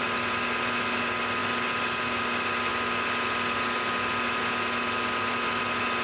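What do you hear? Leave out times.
Milling machine running steadily.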